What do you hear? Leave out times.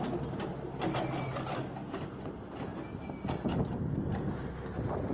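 Komatsu tracked hydraulic excavator's diesel engine running steadily, with repeated metallic clanks and knocks from the working machine and a few brief high squeals.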